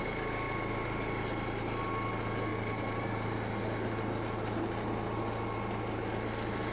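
Small petrol engine of a walk-behind rotary tiller running steadily under load as its tines churn through the soil. The engine sound drops away abruptly near the end.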